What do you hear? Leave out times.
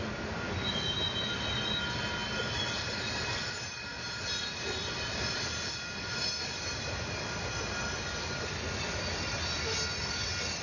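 Canadian Pacific freight train rolling past, its wheels squealing in thin high tones over the steady rumble and rattle of the cars.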